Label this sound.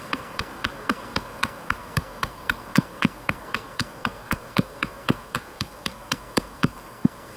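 knocking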